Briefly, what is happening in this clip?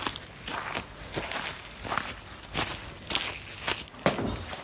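Boots crunching on frost-covered grass and icy ground, step after step, while walking down a slope.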